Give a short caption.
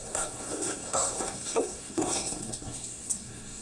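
A metal spatula stirring and scraping spice-coated baby potatoes around an aluminium kadai, giving quick scrapes and knocks at uneven intervals over a steady sizzle of frying oil.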